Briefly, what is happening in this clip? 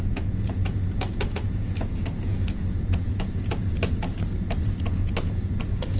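Stylus tapping and scratching on a tablet screen during handwriting: a quick, irregular run of small clicks over a steady low hum.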